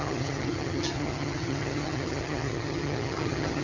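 Chicken pieces deep-frying in a large wok of hot oil: a steady dense sizzle over the low, even roar of the gas burner beneath it.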